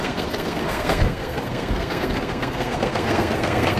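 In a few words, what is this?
rolling wheels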